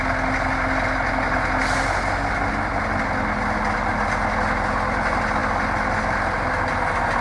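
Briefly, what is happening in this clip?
KrAZ logging truck's diesel engine labouring as the truck crawls through deep mud ruts, the engine note stepping up and down a few times.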